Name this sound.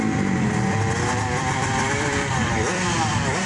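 motorcycle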